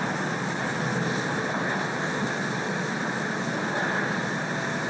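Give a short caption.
Steady drone of tracked excavators' diesel engines working, mixed with road traffic.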